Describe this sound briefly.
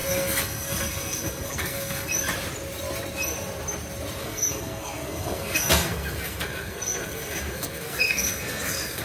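Covered hopper cars rolling slowly past on the rails.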